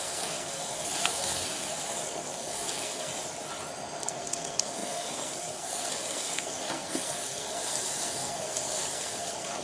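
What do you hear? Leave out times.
Homemade electro-polishing wand sizzling and crackling against a rusty steel hammer head as current passes through the electrolyte, stripping the surface rust. The hiss is steady.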